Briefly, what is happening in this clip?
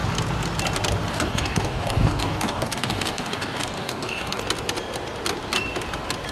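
G-scale model Mikado steam locomotive running along garden railway track.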